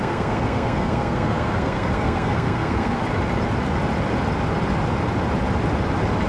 Málkov, Czech Republic - Nástup mine - Conveyer belt
The sound at the start of the coal's long (sometimes kilometers) conveyer belt journey to the grinding plant. Here the lumps are crushed to a uniform 6cm size appropriate for burning in power stations